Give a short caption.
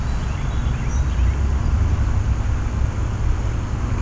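Steady low rumble of wind on the microphone by the pond.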